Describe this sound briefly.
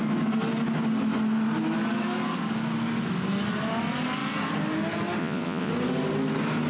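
A pack of race cars accelerating past together at the race start, many engines overlapping, each note rising through a gear, dropping at the shift and rising again.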